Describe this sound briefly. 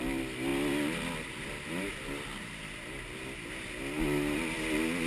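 Motocross dirt bike engine revving hard and falling back again and again as it accelerates down the straights and backs off the throttle for jumps and turns.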